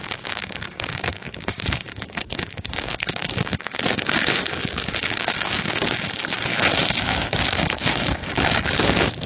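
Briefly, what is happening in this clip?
Clear plastic packaging bag crinkling and being torn open by hand around a folded t-shirt.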